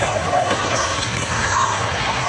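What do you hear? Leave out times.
Volleyball being struck back and forth during a rally, several short hits, with voices of players and spectators calling and talking around the reverberant gym.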